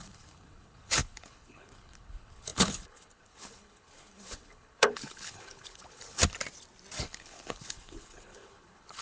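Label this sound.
pickaxe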